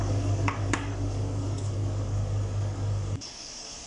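Steady low electrical hum from a running kitchen appliance, with two or three light clinks of a knife against a glass bowl about half a second in. The hum cuts off suddenly about three seconds in, leaving a faint hiss.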